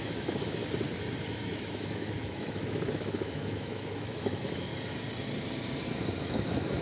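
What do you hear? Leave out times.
A vehicle driving on a gravel dirt road.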